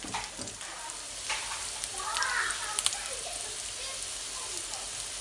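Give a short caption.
Salmon cakes frying in oil in a nonstick skillet, a steady low sizzle.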